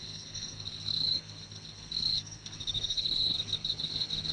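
Crickets chirping in a steady high trill that swells several times into short pulsing bursts.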